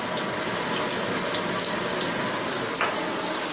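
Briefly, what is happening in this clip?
Cubes of fat pork sizzling and crackling in hot oil in a wok, stirred now and then with a spatula, with a few sharp clicks.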